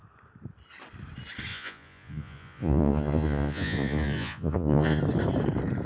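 Electric RC truggy with a brushless motor whining as it speeds up, then a brief high-pitched rev of the motor while it is airborne off a jump about four seconds in, and sharp knocks as it lands. A loud low rumble from about three seconds on.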